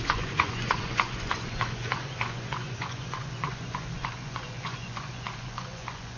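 Hooves of a cart-pulling animal clip-clopping on a paved road at a walk, about four beats a second, slowly fading away.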